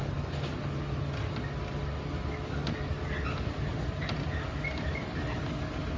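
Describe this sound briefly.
Cabin noise of a JR 115-series electric multiple unit running at speed: a steady low rumble of wheels and running gear on the rails, with faint steady hum tones over it.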